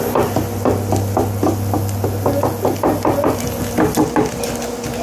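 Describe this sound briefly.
A wooden spatula chopping and scraping fried eggs on a flat dosa tawa, breaking them into scrambled bits.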